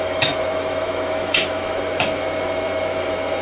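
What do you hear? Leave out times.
Five sharp, irregular clicks from a metal surface-mount gate magnet sensor being handled, its magnet moved against the reed-switch housing, with a faint steady hum underneath.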